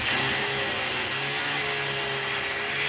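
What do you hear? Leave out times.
Countertop blender motor starting up and running at full speed, puréeing a jug of cooked tomato sauce.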